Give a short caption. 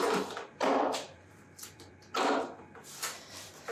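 Stiff plastic lid of a five-gallon paint bucket being pried up by hand around its rim: a string of short, irregular cracks and scrapes of plastic.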